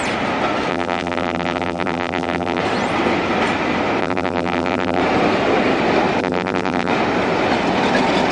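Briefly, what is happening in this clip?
Steam-hauled passenger train running past over curved track.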